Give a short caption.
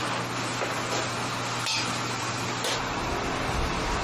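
A steel ladle and wok clinking sharply against each other and the plate a handful of times as an omelette is slid onto fried rice, over a steady mechanical hum.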